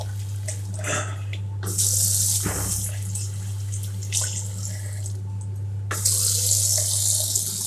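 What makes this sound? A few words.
sink tap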